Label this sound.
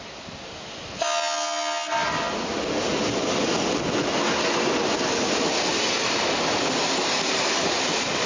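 train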